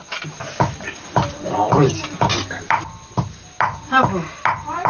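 Metal serving spoon knocking and scraping against steel pots and plates as rice and curry are dished out: sharp clinks about once or twice a second. Crickets chirp steadily behind.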